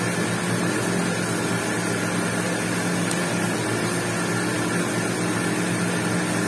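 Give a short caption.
Steady low electrical hum with an even hiss, unchanging throughout: background appliance or mains hum in the room.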